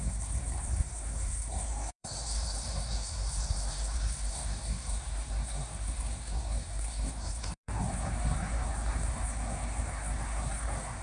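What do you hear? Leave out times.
Insects chirping steadily in a high, rapidly pulsing drone, over a low wind rumble on the microphone.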